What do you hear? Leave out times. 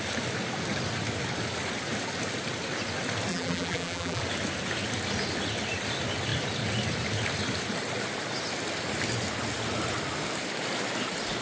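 A stream running steadily, an even rush of water that holds for the whole stretch.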